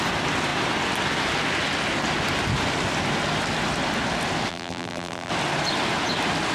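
Steady outdoor wind hiss, with a few low bumps of wind buffeting the microphone.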